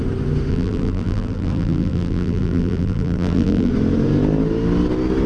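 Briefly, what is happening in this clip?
Motorcycle engine heard from the rider's seat, its pitch repeatedly climbing under acceleration and dropping at gear changes, over steady wind and road noise.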